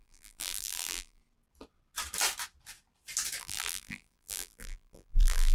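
Panini sticker packets being torn open by hand and the stickers inside rustled through: about five short tearing, rustling bursts, the last one the longest.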